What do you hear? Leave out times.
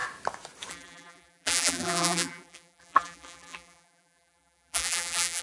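Clear plastic packaging sleeve crinkling and crackling as it is handled and pulled off a metal tactical pen, in two stretches separated by a silent gap.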